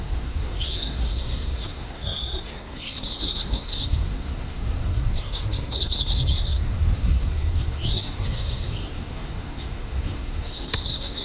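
A songbird singing about five short trilled phrases, each about a second long and a couple of seconds apart, over a faint low rumble.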